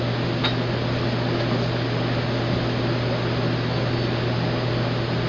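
Electric fan running steadily: a constant low hum under an even rush of moving air, with a faint click about half a second in.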